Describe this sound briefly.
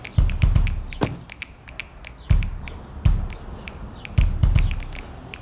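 Several heavy thumps.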